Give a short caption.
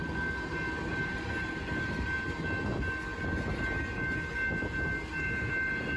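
Freight train cars rolling past at a grade crossing: a heavy low rumble with wheels clacking over the rails, under the steady ringing of the crossing signal's bell.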